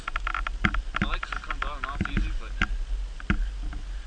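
Stopped snowmobile with a low steady rumble under a run of sharp clicks and knocks close to the camera, and a brief muffled voice in the middle.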